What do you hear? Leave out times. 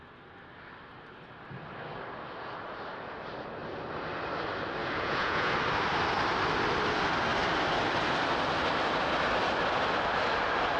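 Airbus A350-900 jet airliner with Rolls-Royce Trent XWB engines landing on a wet runway.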